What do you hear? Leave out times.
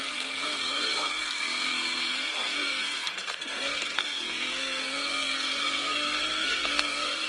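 Enduro motorcycle engine revving, its pitch rising and falling repeatedly with the throttle.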